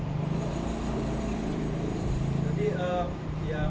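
A low, steady hum during a pause in the talk, with a man's voice starting briefly near the end.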